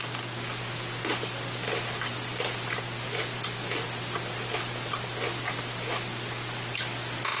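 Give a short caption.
A person chewing a Drumstick ice cream cone: scattered small crunches and mouth clicks from the wafer cone.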